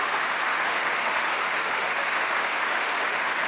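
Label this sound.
applause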